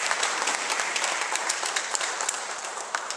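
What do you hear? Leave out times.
Audience applauding.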